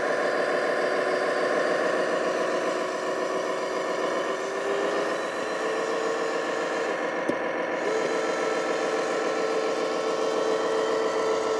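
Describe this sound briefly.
RC Globe Liner truck's sound module playing a diesel engine idling, with a steady whine alongside as the hydraulic tipper body is lowered.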